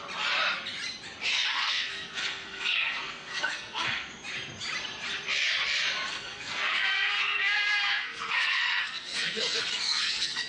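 Parrots squawking in an aviary, a string of harsh calls one after another.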